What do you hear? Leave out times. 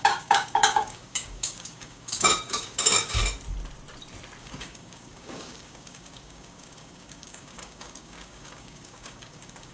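Metal spoon stirring, scraping and tapping fried rice in a wok over a portable gas burner, with the rice sizzling.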